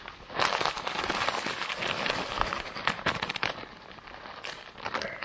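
Campfire crackling and snapping, with irregular sharp pops and a denser spell of crackling from about half a second in.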